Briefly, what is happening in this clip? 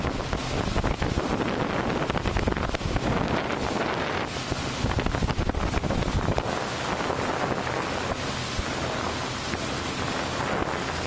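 Wind buffeting the microphone over the steady running noise of a small motorboat under way on open water.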